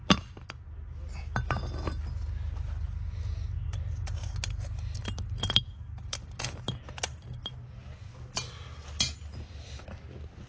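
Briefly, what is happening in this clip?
Metal ingot mould knocked upside down against a concrete paver to free a freshly cast aluminium ingot.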